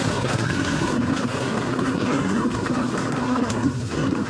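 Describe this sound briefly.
Commencal Meta TR mountain bike riding a dirt trail: steady wind rush on the camera and knobby tyres rolling over dirt, with occasional knocks and rattles from bumps.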